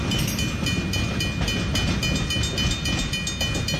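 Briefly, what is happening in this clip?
Freight train of tank cars rolling past, its wheels rumbling steadily on the rails as the cars go by.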